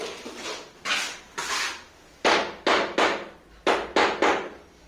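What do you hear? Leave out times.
Large vitrified floor tile being set into a bed of tile adhesive: a few soft knocks and scrapes as it is placed.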